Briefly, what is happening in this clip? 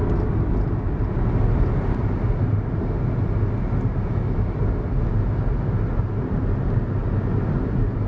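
Steady low rumble of tyre and engine noise heard inside a car's cabin while it cruises along a highway.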